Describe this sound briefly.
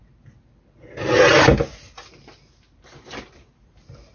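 Christmas card being trimmed.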